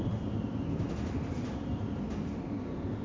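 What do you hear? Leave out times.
Alstom Citadis tram running along street track, heard from the cab: a steady rumble of wheels on rails.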